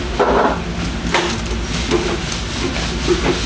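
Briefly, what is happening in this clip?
Plastic bowl scraping and knocking against a large plastic tub as seasonings are scooped and dropped in by hand. Scattered short knocks and rustles sound over a steady low hum.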